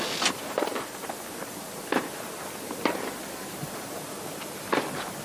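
Sharp knocks of a tennis ball: three quick ones about a third of a second apart near the start, then single hits spaced a second or two apart, as in a point being played.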